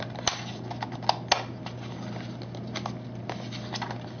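Plastic clicks and taps as a belt clip is worked onto the back of an RCA RP-1820 portable cassette player's plastic case: four sharp clicks in the first second and a half, then lighter handling ticks.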